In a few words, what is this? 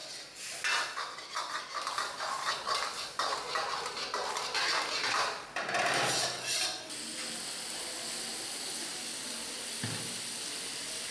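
wok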